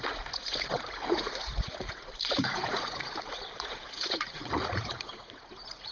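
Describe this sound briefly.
Kayak paddle strokes dipping and splashing in slow river water, with water lapping at the hull.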